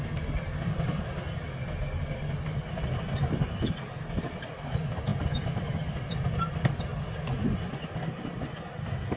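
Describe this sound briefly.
Diesel engines of Caterpillar 320 hydraulic excavators running under load while digging mud, a steady deep rumble with scattered clanks.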